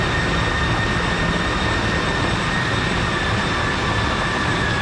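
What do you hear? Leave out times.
Homemade wind machine of several high-speed electric fans running flat out.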